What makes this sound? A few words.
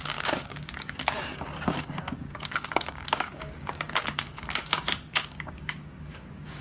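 plastic wrapper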